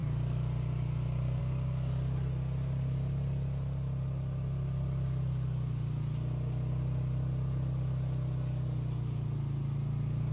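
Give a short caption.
ATV engine running steadily under way.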